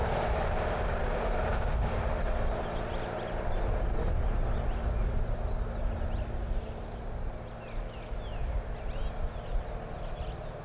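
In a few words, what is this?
airplane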